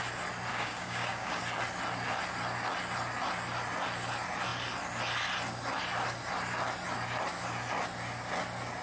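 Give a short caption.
Butane micro torch hissing as it is passed over fresh epoxy to pop bubbles, over a low hum that pulses on and off regularly.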